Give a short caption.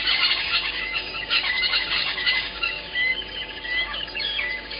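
Wild birds calling in chorus: many short chirps and whistles.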